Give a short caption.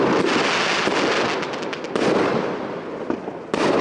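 Professional fireworks display.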